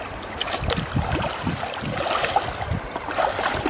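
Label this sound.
water splashing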